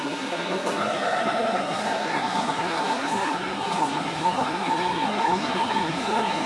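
Electric commuter train on the platform track, a whine rising in pitch over about two seconds and then holding steady, over the steady rumble of the station hall.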